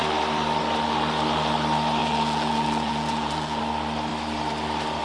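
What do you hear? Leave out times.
Toro 60V Flex Force cordless electric lawn mower running steadily as it is pushed through grass: an even motor-and-blade hum with a steady higher whine over it and the rush of the cut.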